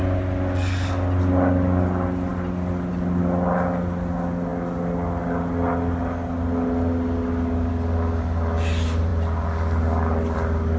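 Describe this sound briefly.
Piper PA-28R-200 Arrow's four-cylinder engine and propeller droning overhead, the pitch dropping in steps as it passes and the sound slowly fading away. A couple of sharp clicks are heard early on.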